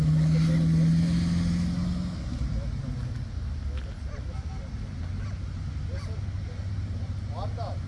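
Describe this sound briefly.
A motor vehicle's engine running.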